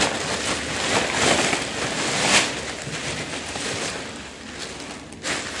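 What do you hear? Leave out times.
Thin plastic shopping bags rustling and crinkling in irregular bursts as items are handled and packed into them.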